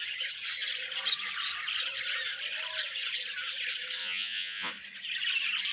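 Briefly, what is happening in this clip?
A flock of budgerigars and cockatiels calling together, a continuous busy chatter of many overlapping calls.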